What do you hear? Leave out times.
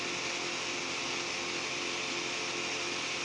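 Electric wood crusher, a hammer-mill shredder with a cyclone, running steadily at speed: an unbroken mechanical whirr with several steady tones through it.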